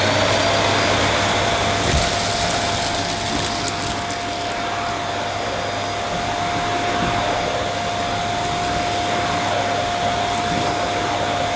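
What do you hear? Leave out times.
Vax Mojo II bagged cylinder vacuum cleaner starting up and running with a steady motor whine while its floor nozzle is pushed over carpet, sucking up grit and powder with crackling rattles.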